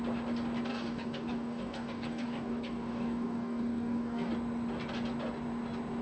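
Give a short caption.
Satellite telex terminal clattering in runs of fast mechanical clicks, from its printer and keyboard, as a link with the shipowner is set up. Under the clicks runs a steady low hum.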